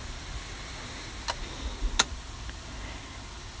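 Rear-armrest pop-out cup holder of a BMW X3 being pushed back in and its lid closed: two sharp plastic clicks, the second louder, and a faint third, over a faint low hum.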